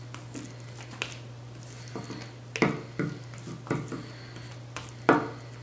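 Metal spoon stirring mashed cauliflower in a bowl: about five short clinks and scrapes of the spoon against the bowl, spread over a few seconds, over a steady low hum.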